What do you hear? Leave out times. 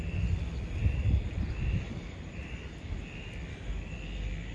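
Outdoor ambience over a flooded field: wind rumbling and buffeting on the microphone, under a low steady hum.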